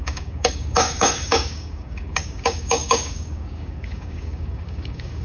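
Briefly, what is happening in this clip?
Sharp metal-on-metal clinks from hand tools on the connecting rod cap and block of a Nissan SR20DET engine being torn down. They come in three quick groups of three or four, each ringing briefly.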